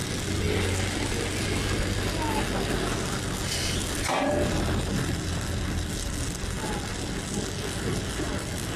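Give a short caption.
Oxy-fuel gas welding torch flame hissing steadily as it heats the tube and melts an aluminium filler rod.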